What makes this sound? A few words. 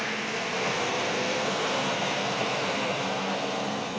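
traffic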